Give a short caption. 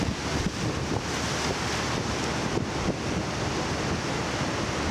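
Surf washing in over rocks and sand, mixed with steady wind buffeting the microphone.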